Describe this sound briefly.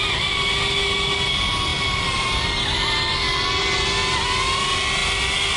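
FuriBee F90 Wasp micro FPV racing quadcopter in flight: its small motors and propellers whine at several pitches that waver up and down with throttle.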